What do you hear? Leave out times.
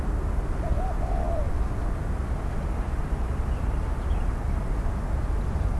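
Steady low outdoor rumble.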